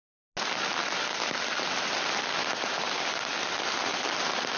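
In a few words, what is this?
rain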